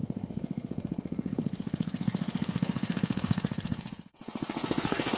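8-horsepower Briggs & Stratton single-cylinder engine on a homemade go-kart, running under load with rapid, even firing pulses as the kart drives up and past, getting louder as it nears. A brief dropout about four seconds in, then the same engine running close by.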